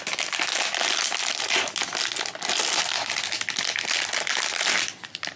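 Foil blind-box bag crinkling as it is handled and pulled open: a dense run of crackly rustling that dies away shortly before the end.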